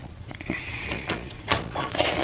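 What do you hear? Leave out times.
Handling noise from a frying pan and plush toys on an electric coil stove.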